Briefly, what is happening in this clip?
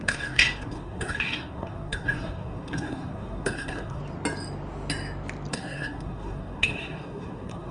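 A metal fork clicking and scraping on a plate as noodles are scooped up, with chewing and mouth sounds of eating between the strokes. The clicks are short and irregular, over a low steady hum.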